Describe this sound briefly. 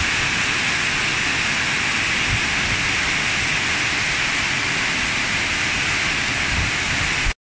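Waterfall pouring onto rock: a steady rush of falling water, with a couple of brief low bumps.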